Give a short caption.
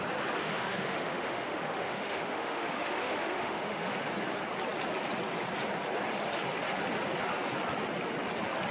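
Wind buffeting the microphone over a steady rush of wind and harbour water.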